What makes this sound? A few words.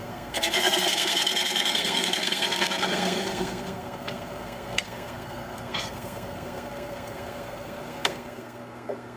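wood lathe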